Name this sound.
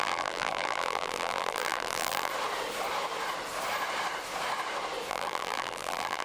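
train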